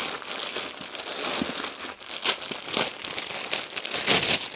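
Crinkling and rustling of packed suits, in their plastic wrapping, being handled and turned over. The crackles are irregular, with the loudest burst about four seconds in.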